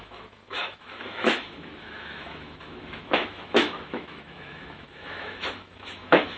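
Hands and feet thumping and slapping on the floor during burpee jacks: about eight sharp, irregularly spaced impacts over a faint low hum.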